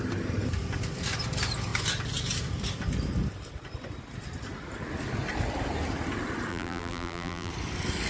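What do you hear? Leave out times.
Street traffic with vehicles passing, rising and falling in waves.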